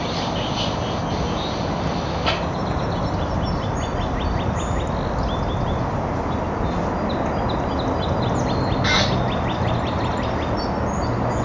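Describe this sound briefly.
Small birds chirping and trilling again and again over a low, steady rumble from an approaching diesel freight train led by an EMD SD60E locomotive.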